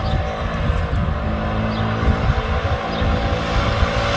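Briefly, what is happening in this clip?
Yamaha Vino 50cc scooter's small engine running steadily as the scooter rides along the street toward the listener.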